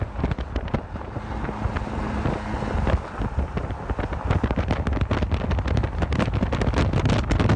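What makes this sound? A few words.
race truck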